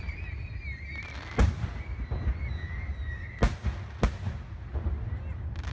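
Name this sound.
fireworks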